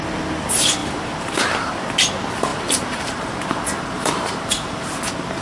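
Tennis ball struck by racket strings and bouncing on a hard court during a rally. The loudest pops come about one and a half seconds in and again about four seconds in, with fainter hits and bounces between them and after.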